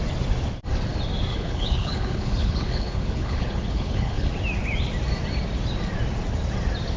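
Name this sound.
birds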